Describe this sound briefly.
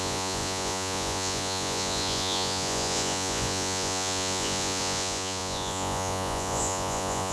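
Woodland ambience.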